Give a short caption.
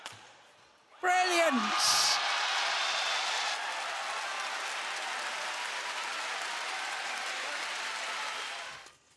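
Badminton rallies: sharp racket strikes on the shuttlecock, with quiet stretches between them.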